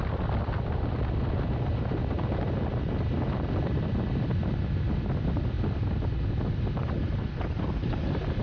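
Wind buffeting the microphone of a camera on a motorboat under way at speed, over the steady running of its Yamaha 115 outboard motor and the rush of water from the hull.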